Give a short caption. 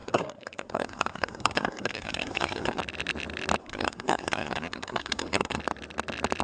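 Bicycle rolling over rough asphalt, picked up through a bike-mounted camera: a dense, continuous rattling crackle from road vibration.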